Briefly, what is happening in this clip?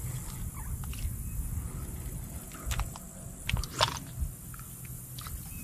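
Rustling and crunching with scattered sharp clicks over a steady low rumble.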